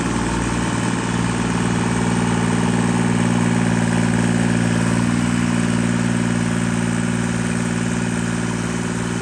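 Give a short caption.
Carlton SP7015 TRX tracked stump grinder's engine running steadily, with small shifts in pitch, as the machine is driven on its tracks toward the stump.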